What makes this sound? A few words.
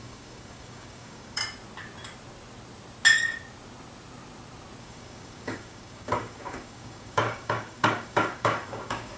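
spoon and pot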